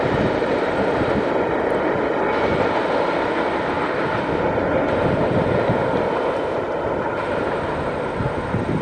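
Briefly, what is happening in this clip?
Freight train cars rolling on the rails: a steady rumble of steel wheels on track that slowly fades as the rear of the train, an autorack car, draws away.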